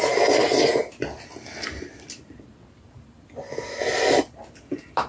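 A person slurping hot instant udon cup noodles: a loud slurp of noodles off a fork lasting about a second, then a second slurp about four seconds in as broth is sipped straight from the paper cup. A short click follows near the end.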